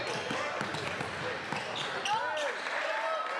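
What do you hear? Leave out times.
A basketball dribbled repeatedly on a hardwood gym floor, with crowd chatter throughout.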